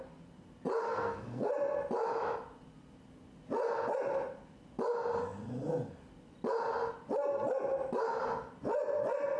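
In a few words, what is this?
dog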